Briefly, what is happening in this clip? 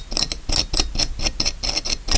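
Rapid, fairly even ticking of a mechanical watch movement, the Orient 46D40 automatic, heard close up, with small metallic clicks from tools handling the watch.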